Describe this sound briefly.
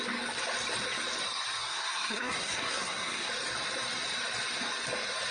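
Bathroom sink tap running steadily during a warm-water face rinse after a shave, with a few brief splashes as water is brought up to the face.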